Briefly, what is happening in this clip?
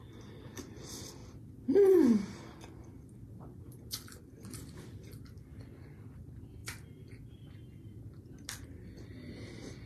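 A person chewing mouthfuls of breaded fish sticks, with small wet mouth clicks and soft crunches.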